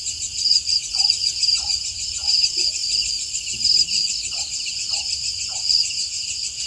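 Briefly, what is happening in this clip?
Night chorus of crickets and other insects: a dense, high, fast-pulsing trill, with faint short calls repeating in small groups underneath.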